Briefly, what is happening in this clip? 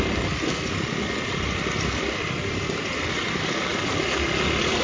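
Dirt bike engine running while the bike is ridden, loud and continuous with the level rising and falling.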